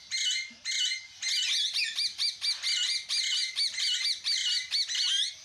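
Aviary flock of ringneck parakeets screeching: shrill, repeated calls, spaced out at first, then coming several a second from about one and a half seconds in until near the end.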